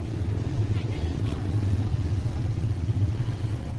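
A small vehicle engine running steadily at idle close by: a constant low rumble with a fine, even pulse. A faint voice is heard briefly about a second in.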